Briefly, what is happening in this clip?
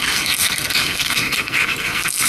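Small cardboard valve box being opened by hand.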